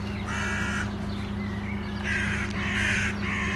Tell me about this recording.
pleasantly oscillating low frequency idle of a sightseeing boat at the other side of the river. crows crying out over the trees. runners passing by.